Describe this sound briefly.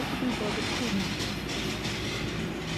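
Steady, rumbling background noise of a large store.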